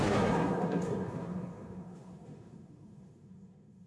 Piano Destruction - Crash
A partially destroyed piano pushed over and crashing to the ground. The recording is a little clipped/overloaded at the start but this is not terribly audible so the sound should still be useful. Recorded in 2001.
splintering, snap, keyboard, crash, smash, destruction, crack